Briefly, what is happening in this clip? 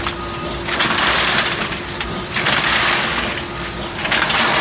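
1978 Bobst SP 1260 E platen die cutter running.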